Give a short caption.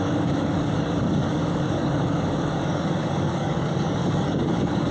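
SM42 diesel shunting locomotive's engine running at low revs as the locomotive moves slowly past.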